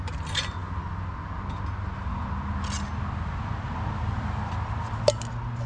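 Steady low drone of distant road traffic, with a few short clicks and clinks from a camping stove cup and a small mug being handled, the sharpest about five seconds in.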